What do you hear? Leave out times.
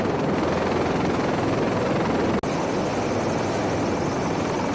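U.S. Navy MH-53E Sea Dragon heavy-lift helicopter running on the ground with its rotors turning: a loud, steady rush of rotor and turbine noise.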